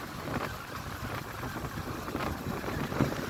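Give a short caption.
Wind buffeting the microphone over the running engine and road noise of a moving motorcycle.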